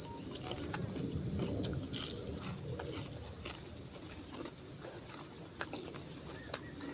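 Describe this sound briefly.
A steady high-pitched drone of insects, crickets or cicadas.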